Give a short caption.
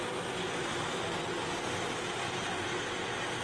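Fire-suppression device discharging into a burning room: a loud, steady rushing roar as the fire is knocked down.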